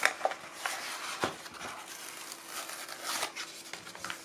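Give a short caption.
Cardboard backing being peeled and torn off a toy car's plastic blister pack, with crinkling of the plastic and sharp clicks.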